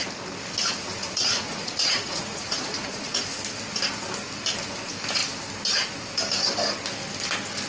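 Onions and chillies sizzling in hot oil in a wok while being stirred, the utensil scraping and clicking against the pan in irregular strokes.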